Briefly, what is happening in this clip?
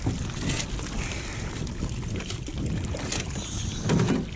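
Wind rumbling on the microphone over water splashing around the boats.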